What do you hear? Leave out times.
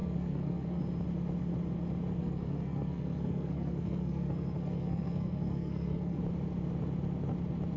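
Cummins ISL9 diesel engine of a NABI 40-SFW transit bus running at a steady speed, heard from the rear of the cabin.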